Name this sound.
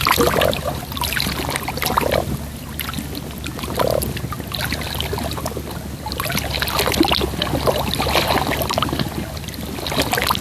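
water lapping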